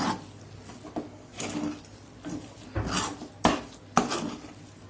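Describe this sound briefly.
Metal spoon scraping and knocking against a metal kadhai while stirring and mashing a thick potato masala, in irregular strokes.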